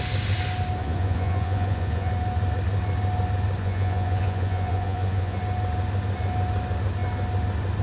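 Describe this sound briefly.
GE diesel-electric locomotive 4018 drawing in slowly and slowing towards a stop, its engine a steady low drone. A steady high warning tone from the level crossing sounds over it.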